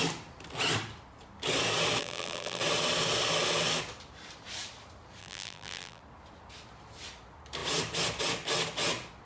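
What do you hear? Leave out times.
Cordless drill boring shallow holes into an old wooden deck board, run in bursts.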